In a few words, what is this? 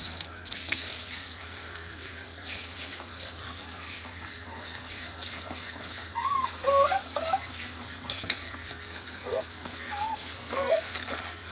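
sink sprayer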